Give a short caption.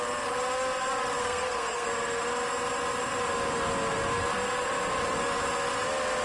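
Electric motors and propellers of an FPV aircraft whining steadily, heard from on board, the pitch dipping and rising with the throttle.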